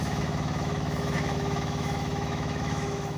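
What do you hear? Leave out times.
Bomag walk-behind double-drum roller running steadily, its small engine humming as it is walked along the road edge.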